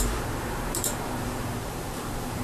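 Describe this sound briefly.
Computer mouse button clicks, faint and scattered, several in quick pairs, over a low steady hum.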